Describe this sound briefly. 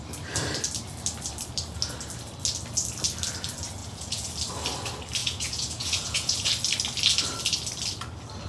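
Water from a garden hose spraying over a person's body and splashing onto wet concrete: an uneven, continuous spatter of drips and splashes.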